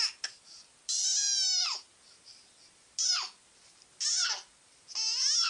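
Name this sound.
baby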